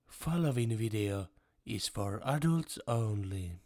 Speech > Solo speech
Following video is for adults only (calm voice)
male, calm